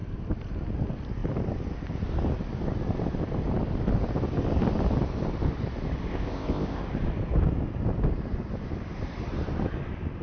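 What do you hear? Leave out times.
Wind buffeting the microphone of a camera mounted on a moving bicycle, a loud, fluctuating rumble, over the hiss of tyres rolling on asphalt.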